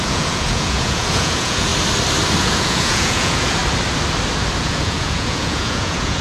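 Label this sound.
surf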